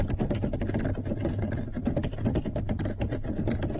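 Typing on a computer keyboard: a quick, uneven run of keystroke clicks as a sentence is typed.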